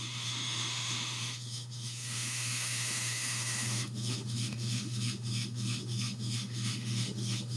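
Cheap mid-2000s ceiling fan, a little worn and with its blades out of alignment, running on medium speed. It gives a steady motor hum with a rhythmic rubbing scrape two or three times a second, a little racket. A louder hiss swells for about a second and a half near the middle.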